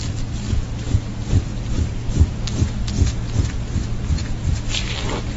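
Soft low thumps repeating about two and a half times a second over a steady low hum, from rhythmic hands-on massage of the shoulder muscles on a treatment table.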